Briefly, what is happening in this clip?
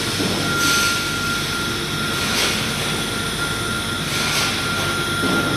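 DP-FP-3000BN automatic roll mesh welding machine running.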